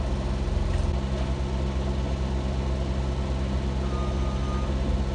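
Diesel engines of a mini excavator and a tracked skid steer running steadily, heard from inside the excavator's cab. Near the end, a reversing alarm gives two long beeps as the skid steer backs up.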